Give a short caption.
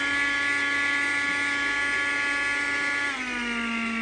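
Ikon countertop blender motor running, puréeing tomatoes, onion and chili.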